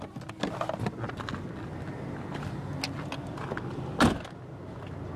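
Clicks and rattles of a car key being handled, then a single loud thump about three and a half seconds in as the door of the 1990 BMW 318i is shut.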